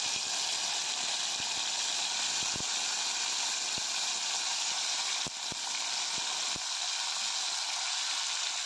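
Chopped tomatoes just dropped into hot oil in a pan, sizzling loudly: a steady hiss with a few sharp pops scattered through it.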